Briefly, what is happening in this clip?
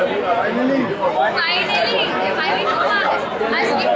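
Chatter of a packed crowd: many voices talking over one another at once, with no single voice standing out.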